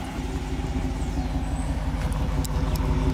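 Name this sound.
car engine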